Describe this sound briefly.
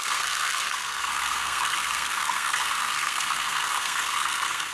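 Water of the Buddha Falls water feature falling in a thin curtain of streams down the carved Buddha face into its basin, a steady splashing trickle.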